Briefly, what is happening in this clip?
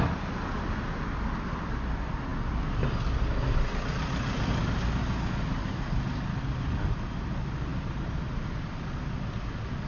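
Street traffic: a steady low rumble of engines and tyre noise, swelling a few times as vehicles pass.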